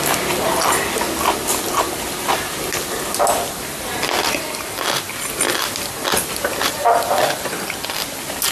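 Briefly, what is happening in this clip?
Close-up eating sounds: a person biting and chewing fried fish and rice, with irregular wet clicks and crunches.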